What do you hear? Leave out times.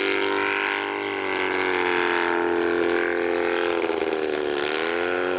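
Wallis autogyro's engine running at flight power overhead through an aerobatic display, its note rising and falling as the machine manoeuvres and passes.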